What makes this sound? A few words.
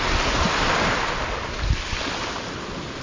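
sea waves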